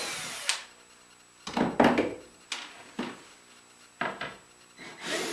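Cordless drill running in short bursts, backing screws out of the wooden side rail of a router sled jig. Between the runs come wooden knocks and rubbing as the boards are handled.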